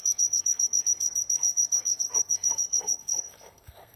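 Dog-training whistle blown in a fast run of short, high, even blasts, about eight a second, stopping about three and a half seconds in: the recall ("come") signal the dog has been trained to answer instead of a spoken call.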